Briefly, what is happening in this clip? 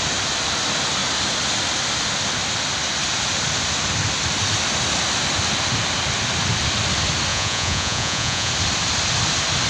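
Steady rush of small waves breaking on a shallow sandy shore.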